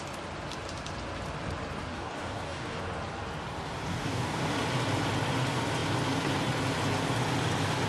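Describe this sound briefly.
Steady rain falling on a wet car park.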